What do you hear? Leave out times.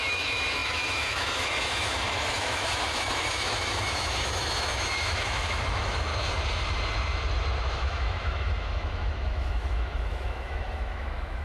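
Airbus A319-112's two CFM56-5B turbofan engines spooling up to take-off power.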